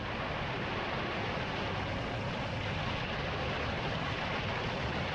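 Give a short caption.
Indoor swimming pool ambience: a steady wash of noise from the pool water and the hall's air handling, with no distinct events.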